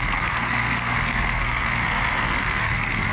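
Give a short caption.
Racing kart's Briggs & Stratton Animal single-cylinder four-stroke engine running steadily at speed, heard onboard with wind rushing over the microphone.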